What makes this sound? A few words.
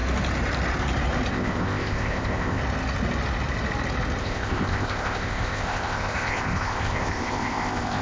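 tractor engine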